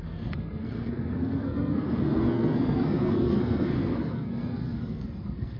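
Automated side-loader recycling truck's engine running as it drives past, growing louder toward the middle and then fading.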